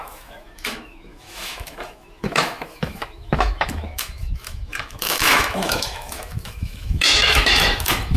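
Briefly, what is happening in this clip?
Old wooden door frame being knocked and levered out of a doorway: irregular knocks, with cracking and scraping of timber as it comes away.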